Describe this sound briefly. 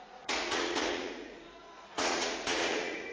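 Boxing-glove punches landing on focus mitts in combinations.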